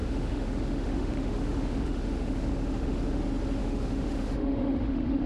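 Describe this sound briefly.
Passenger ferry's engine running steadily, a loud low drone with a constant hum, under a hiss of water and wind.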